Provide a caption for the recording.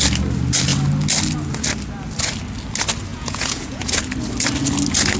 Sound effects > Human sounds and actions
FEETHmn-Samsung Galaxy Smartphone, CU Footsteps, Rocky Surface Nicholas Judy TDC
Footsteps on a rocky surface. One sound in the background was a car engine.
footsteps, rocky